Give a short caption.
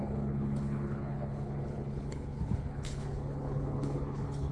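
Street noise: a steady low engine-like hum.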